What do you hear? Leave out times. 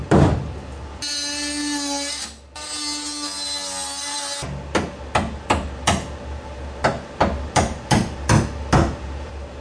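A power cutting tool whining through car-body sheet metal, its pitch wavering under load, in two runs.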